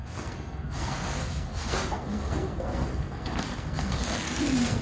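Plastic bag rustling and crinkling as hands rummage through it, a dense crackle that builds toward the end.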